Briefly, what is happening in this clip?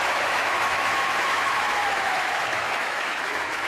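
Theatre audience applauding.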